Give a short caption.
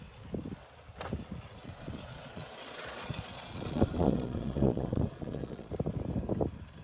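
Razor E300 electric scooter rolling along asphalt under power, with wind buffeting the microphone in gusts.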